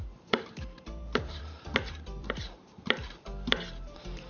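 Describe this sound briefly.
Serrated kitchen knife slicing smoked sausage into rounds on a wooden chopping board.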